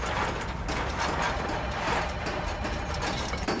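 Wire shopping cart rattling and clattering as it is pushed over rough pavement: an irregular stream of small metal clicks.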